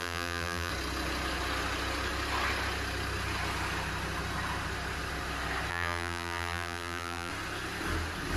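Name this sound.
diesel engine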